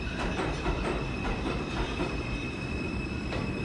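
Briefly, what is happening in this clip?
New York City subway train moving through the station.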